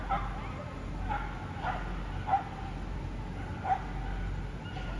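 Canaan Dog barking in short, sharp single barks, about six of them roughly a second apart, while held sitting at the start line as its handler walks away, over a steady low hum.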